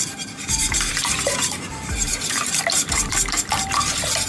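Wire whisk beating eggs in a stainless steel bowl: quick, uneven scraping and clinking strokes against the metal, with the bowl ringing faintly now and then.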